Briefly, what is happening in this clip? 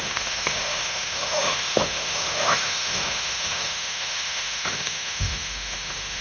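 Sliced sausage, onion and carrot sizzling in oil in a wok, with a wooden spatula stirring and now and then scraping or knocking against the pan.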